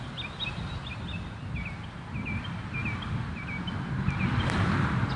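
A single sharp crack of a golf iron striking the ball on a tee shot, about four and a half seconds in. Birds chirp repeatedly and wind rumbles on the microphone throughout.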